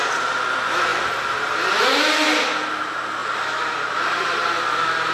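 Small nitro glow engine of a 1/10 2WD RC drift car running at high revs with a high-pitched whine. Its pitch rises twice as the throttle is opened, about a quarter second and about two seconds in.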